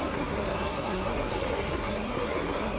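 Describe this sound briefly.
Steady noise of an aircraft in flight, engines and rushing air, with a constant mid-pitched hum that does not change.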